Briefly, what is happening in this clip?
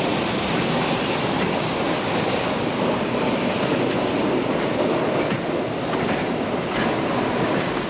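Steel passenger coaches rolling past, wheels clicking over rail joints above a steady rumble.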